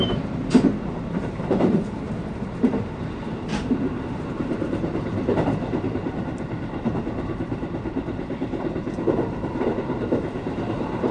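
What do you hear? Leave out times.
Electric commuter train running, heard from inside the carriage: a steady rumble with the clicks of wheels over rail joints.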